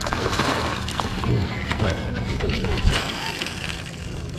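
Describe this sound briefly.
A hooked salmon splashing at the water's surface as it is drawn in and scooped into a landing net, with water sloshing.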